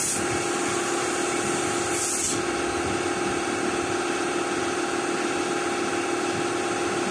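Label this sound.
air compressor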